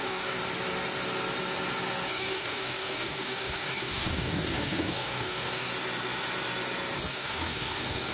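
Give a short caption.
Carpathian SMSA 110 band sawmill running, its electric-motor, belt-driven bandsaw blade cutting along a squared timber beam: a steady mechanical whirr with a hiss. The sound shifts abruptly several times.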